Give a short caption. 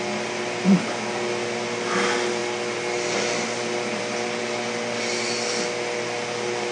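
Steady mechanical hum with several fixed pitches, like a fan or appliance running.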